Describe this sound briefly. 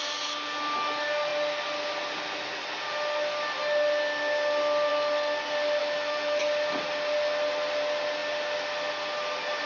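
Nesting CNC router running, with its suction and dust extraction: a steady whir of fans and motors carrying several steady whining tones.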